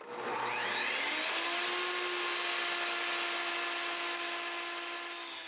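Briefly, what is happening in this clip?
Power tools at work on pressure-treated 2x4 lumber.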